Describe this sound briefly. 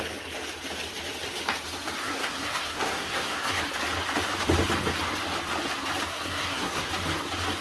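Acetic acid pouring from two plastic jerrycans into a plastic drum of liquid, a steady splashing pour.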